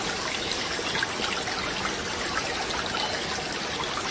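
Soft, steady trickling of running water, like a small stream.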